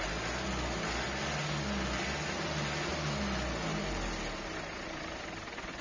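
Motor vehicle engine running with a steady low rumble that fades near the end.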